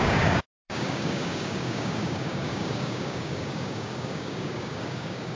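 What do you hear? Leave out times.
Ocean surf and rushing water on a POV camera's microphone, in three stretches that cut off abruptly. The first stretch is the loudest, with a heavy low rumble.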